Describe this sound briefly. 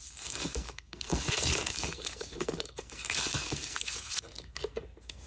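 Clear plastic packaging wrap crinkling and rustling as a small bag and its wrapped strap are handled, with scattered short clicks throughout.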